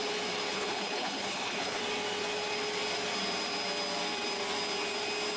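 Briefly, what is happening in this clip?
Hoover Deluxe Elite Rewind upright vacuum cleaner, with its LG-made motor, running steadily while vacuuming carpet. A constant motor hum sits over an even rush of air.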